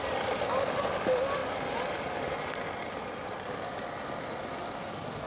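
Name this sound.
model train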